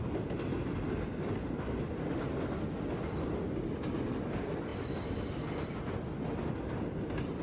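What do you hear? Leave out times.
An R68-series New York City subway train pulling out of the station.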